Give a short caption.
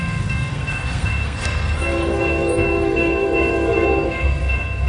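Railroad crossing bell ringing steadily while a Norfolk Southern freight locomotive's horn sounds two long blasts.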